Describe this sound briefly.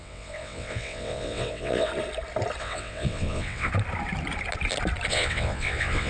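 Muffled underwater sound heard through a submerged camera's housing: a steady low rumble of moving water with occasional sharp clicks and knocks.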